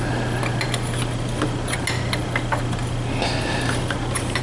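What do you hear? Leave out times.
Steel wrench on a nut welded onto a broken exhaust manifold bolt.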